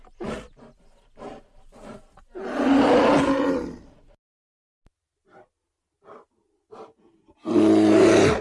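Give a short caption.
Bear growling and roaring: a run of short grunts.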